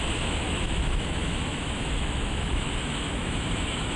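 Large storm-swell waves breaking and whitewater surging in heavy surf: a loud, steady rushing noise with a deep rumble underneath.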